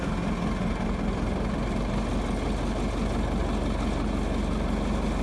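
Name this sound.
diesel engine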